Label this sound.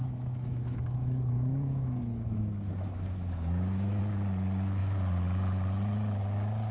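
car engine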